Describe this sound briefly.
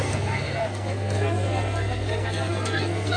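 Dense crowd babble of a busy night street market: many overlapping voices, none standing out, over a steady low hum.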